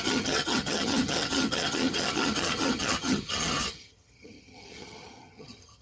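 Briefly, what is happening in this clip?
Folding hand saw cutting a relief cut across the neck of a green maple spoon blank, in quick back-and-forth strokes.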